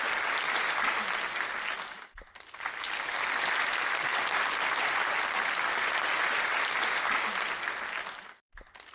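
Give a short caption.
Crowd applauding, a dense wash of clapping.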